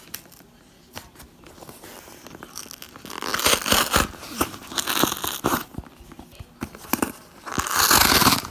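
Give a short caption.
Cardboard shipping box being torn open along its pull-tab strip.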